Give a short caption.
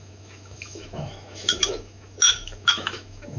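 A metal spoon clinking against a ceramic bowl during a meal: about five short, bright clinks with a brief ring.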